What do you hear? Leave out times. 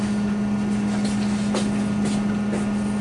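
Steady low hum, even throughout, with a few faint soft clicks and rustles.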